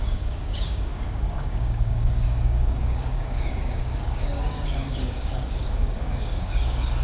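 An insect chirping steadily in short high chirps, about three a second, over a steady low rumble.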